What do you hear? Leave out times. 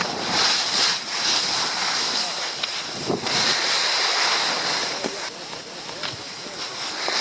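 Skis sliding and scraping over groomed snow on a downhill run, with wind buffeting the microphone. The noise rises and falls.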